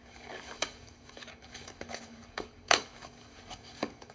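Small paper and cardboard packages being handled: scattered rustles and light clicks, the loudest a sharp click about three seconds in.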